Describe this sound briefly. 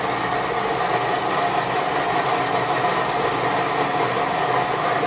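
Small flat-die pellet mill running under load: a 4 HP single-phase 220 V electric motor drives the roller through an oil-filled gear reducer, pressing ground alfalfa through a 5 mm die. A steady mechanical running sound with an even hum and grinding of the roller on the die.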